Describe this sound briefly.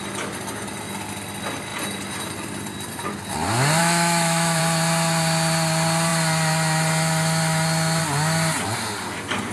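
Two-stroke chainsaw cutting rubberwood logs at full throttle.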